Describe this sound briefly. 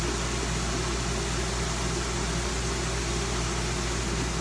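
Steady low hum with a hiss of room noise, unchanging throughout, with no distinct knocks or clicks.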